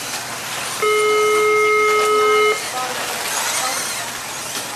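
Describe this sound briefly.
Electric off-road RC buggies racing on an indoor dirt track, their motors whining up and down in pitch as they pass, over a background of voices.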